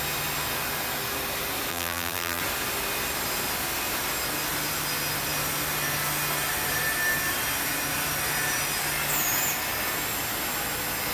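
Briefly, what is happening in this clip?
Holztek Tectra 328 CNC panel saw running while sawing a wood panel, a steady loud machine noise.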